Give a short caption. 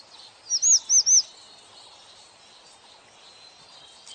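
Small songbirds chirping and calling in several short spliced takes, with brief silent gaps between them: high thin trills and short falling chirps.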